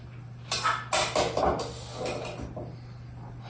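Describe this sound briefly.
Kitchen utensils being handled.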